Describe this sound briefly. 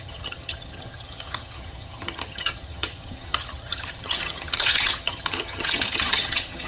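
Close-miked chewing of a chewy salted caramel keto bar, with soft mouth and teeth clicks.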